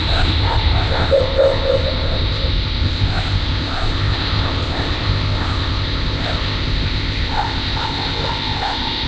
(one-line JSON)
{"title": "Wenhua Rd., Nangan Township - Next to the reservoir", "date": "2014-10-14 17:35:00", "description": "Next to the reservoir, Traffic Sound, Birdsong, Dogs barking", "latitude": "26.15", "longitude": "119.94", "altitude": "28", "timezone": "Asia/Taipei"}